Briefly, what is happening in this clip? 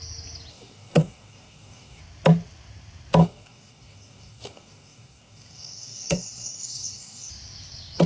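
Machete chopping branches into kindling.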